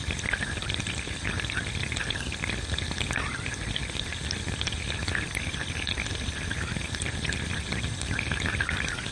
Sound effects > Objects / House appliances
A hydrophone recording of water running from a tap into a kitchen sink.
bathroom, hydrophone, sink, tap, underwater, water